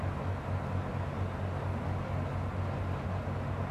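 Steady low hum and rushing air of a laminar airflow cabinet's blower running, with no distinct handling sounds.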